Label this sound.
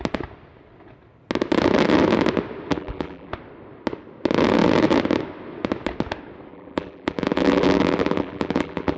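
fireworks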